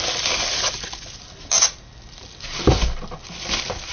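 Bubble wrap crinkling and rustling around a plastic envelope punch board as it is handled out of a cardboard box. There is a sharp crackle a little under one and a half seconds in and a thump about two and a half seconds in as the board is set down.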